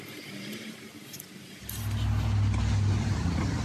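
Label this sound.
motor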